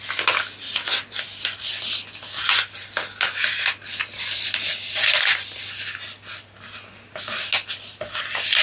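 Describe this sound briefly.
A sheet of paper being folded by hand into a paper airplane: irregular soft rustles and crisp swipes as fingers crease the folds flat against the table, with a few louder swipes, over a faint steady low hum.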